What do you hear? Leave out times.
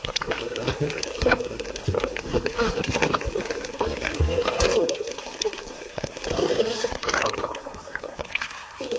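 Seawater splashing and bubbling around the camera as a snorkeler goes into the sea from a boat.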